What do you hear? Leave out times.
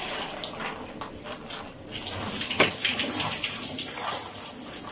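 Running water splashing as long curly hair is rinsed by hand under a tap, with scattered splashes and drips on a tiled floor.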